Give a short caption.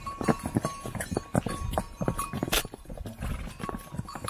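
Pack mules walking on stone steps: many irregular hoof clops and knocks, with the tinkling of mule bells ringing on and off.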